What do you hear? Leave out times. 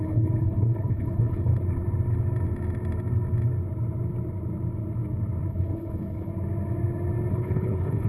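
Car engine running under way with road rumble.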